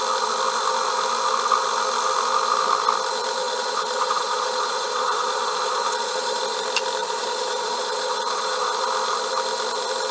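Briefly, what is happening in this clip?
Atlas metal lathe running with a steady hum.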